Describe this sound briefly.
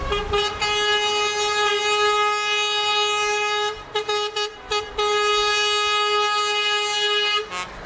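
Trucks in a convoy passing close by and sounding their horns: a few short toots, a held blast.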